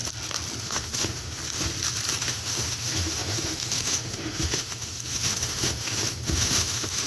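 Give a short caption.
Plastic bubble wrap crinkling and rustling continuously as hands unwrap a model train car from it, with many small crackles.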